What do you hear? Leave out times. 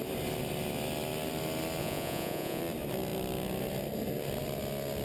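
A 140 cc single-cylinder four-stroke pit bike engine being raced hard. Its pitch rises and falls over and over as it accelerates out of corners, shifts and backs off for the next bend.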